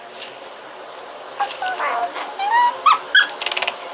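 Several short, high cries from a pet animal, gliding up and down in pitch, from about two seconds in, with a quick run of clicks just before the last cry near the end.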